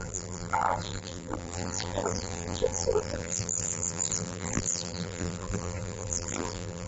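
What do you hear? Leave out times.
Backyard hens clucking softly and intermittently as they forage, with many short, quick high chirps scattered throughout.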